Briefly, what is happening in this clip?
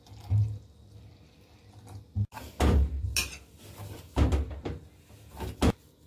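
Scattered knocks and thumps of a plate, spoon and hands on it while rice-flour dough is mixed and kneaded by hand.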